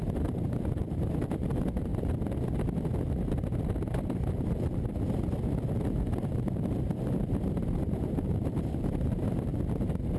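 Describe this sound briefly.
Indian V-twin motorcycle cruising at highway speed, the engine running steadily under heavy wind rush on the microphone.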